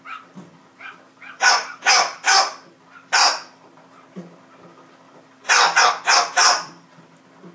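White cockatoo imitating a dog's bark: a few soft calls, then three quick barks, a single bark, and four barks in quick succession.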